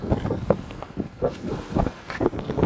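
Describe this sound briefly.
Wind buffeting the microphone in irregular loud gusts.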